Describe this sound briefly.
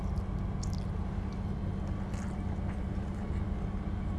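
Steady low background hum, with a few faint, soft clicks of chewing as a mouthful of chicken and rice is eaten by hand.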